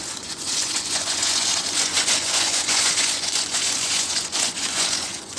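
Thin clear plastic bag crinkling as it is opened and pulled off a small amplifier circuit board, a dense crackle that stops just before the end.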